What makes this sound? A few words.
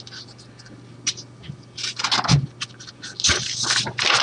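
paper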